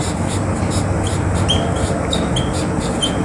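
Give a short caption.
Marker pen writing on a whiteboard: faint scratchy strokes.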